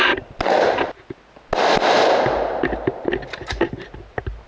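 Pistol shots from an Open-division competition pistol. One loud shot at the very start is followed by another about half a second later and a quick pair just under two seconds in, then a run of fainter cracks and pops.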